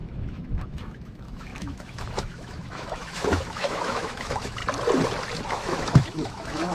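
Water splashing and trickling, growing louder about three seconds in, with many short splashes.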